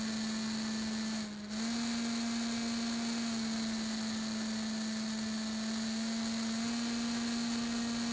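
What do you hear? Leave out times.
FPV aircraft's motor and propeller heard through its onboard camera, a loud steady buzzing drone whose pitch steps slightly up and down with throttle.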